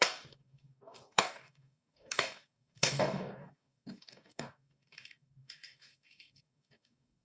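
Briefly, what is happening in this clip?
Hands unpacking a box of Upper Deck The Cup hockey cards: irregular crinkling, tearing and scraping of the cardboard box and wrapper as the tin inside is taken out and set on the glass counter.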